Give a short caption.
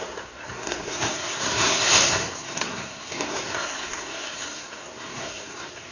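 A run of knocks and thumps.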